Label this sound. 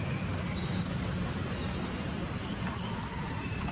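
outdoor ambience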